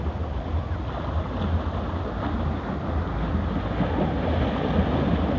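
Small sea waves washing and splashing against shoreline rocks, over a steady low rumble of wind on the microphone.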